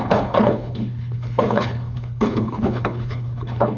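Hands working a brass gas fitting into a plasma cutter's torch receptacle: a series of irregular clicks and scrapes of metal and plastic over a steady low hum.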